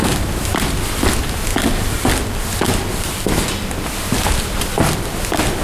Walking Up Down Stairs Close
Walking up and down (with a micro) (tascamDR40) on a marble stairs in a large hall. big reverb rubber shoes.
Always open for feedback, always trying to learn.
fabric, feet, floor, foot, footsteps, hall, marble, rubber, shoes, stair, stairs, stairway, steps, walk, walking